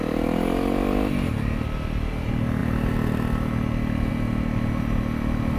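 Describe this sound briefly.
Honda CRF300L single-cylinder engine through a Yoshimura RS-4 full exhaust, accelerating under open throttle.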